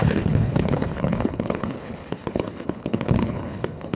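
Fireworks crackling and popping, dense at first and thinning to scattered cracks as they fade, with one louder bang about three seconds in.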